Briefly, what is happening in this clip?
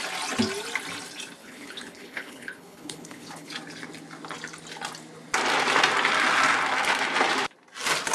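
Blood cockles being scrubbed by hand in water in a steel pot, the shells rubbing and clattering while the water sloshes. A quieter stretch of bubbling water follows.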